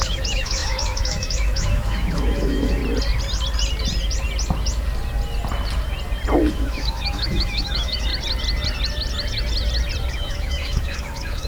morning birds and voices of people working in the fields somewhere out there....
6 September 2018, 06:15